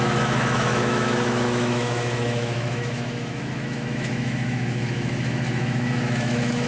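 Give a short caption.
John Deere 636M stand-on mower running steadily with its blades cutting grass, growing louder as it drives closer.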